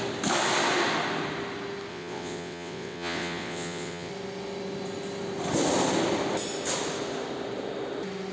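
Galvanised steel Z purlins scraping and clanking against a stack as they are handled, three times: about half a second in, a little after three seconds, and near six seconds. Under it, the roll-forming machine's motor hums steadily.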